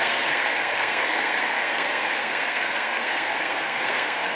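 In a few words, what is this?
audience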